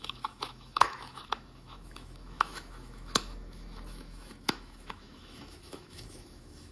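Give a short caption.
Cardboard boxes and bubble-wrap packaging being handled.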